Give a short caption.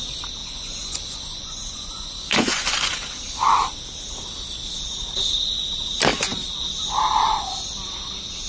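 Continuous insect chorus: a steady high-pitched buzz with a fast, even pulse.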